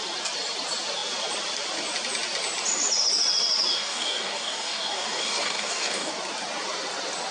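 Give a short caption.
Woodland songbirds singing: several short high phrases.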